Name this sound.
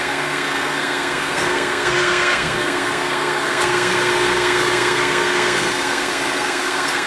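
press brake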